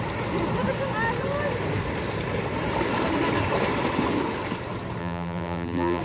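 Shallow sea water washing steadily around shoreline rocks, with faint voices in the background.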